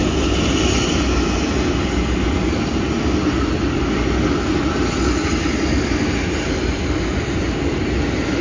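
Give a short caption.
Steady mechanical rumble and faint whine of airport ramp noise.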